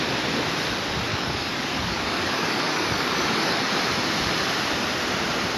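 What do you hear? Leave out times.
Sea surf washing over and around shoreline rocks in a steady rush that gently swells and eases, with wind buffeting the microphone.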